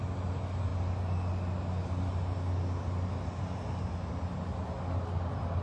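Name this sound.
ambience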